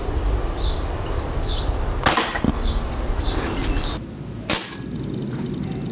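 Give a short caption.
Break-barrel spring-piston air rifle (Remington Express) handled with several sharp clicks of cocking and loading.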